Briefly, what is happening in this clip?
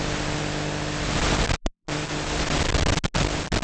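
Loud static hiss from an analog FPV video receiver's audio channel, with a steady low hum under it. The sound cuts out completely several times for a moment, as the radio link drops.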